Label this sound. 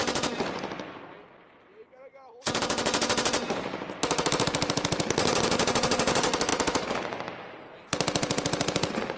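machine gun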